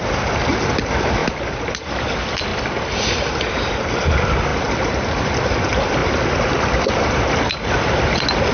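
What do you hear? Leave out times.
A hand-held stone knocking down on apricot pits laid on a flat rock, cracking their shells.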